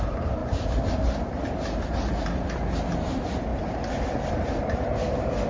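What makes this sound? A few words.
footsteps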